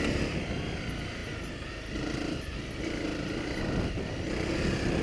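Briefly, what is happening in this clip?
Honda CRF250 Rally's single-cylinder four-stroke engine pulling the bike along a soft sandy track. Its note comes and goes in stretches as the throttle is worked, over a steady rumble of riding noise.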